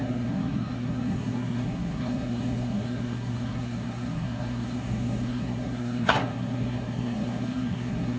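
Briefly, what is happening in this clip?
Takeuchi TB125 mini excavator's diesel engine running steadily, with several sharp clunks at intervals as the machine works.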